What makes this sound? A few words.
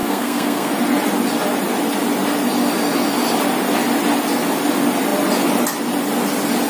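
hum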